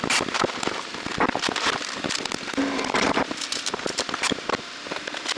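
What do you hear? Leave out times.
Carpentry work on a wood-framed wall: a dense, irregular run of sharp clicks, taps and knocks.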